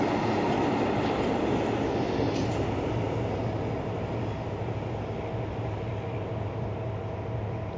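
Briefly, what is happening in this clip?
A class 664 diesel-electric locomotive drawing a train past.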